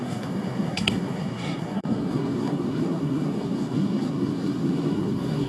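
Pencil scratching short strokes on cardboard, with a couple of sharp ticks about half a second in, over a steady low hum.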